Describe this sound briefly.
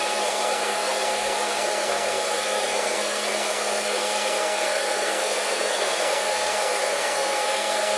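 Hair dryer running steadily.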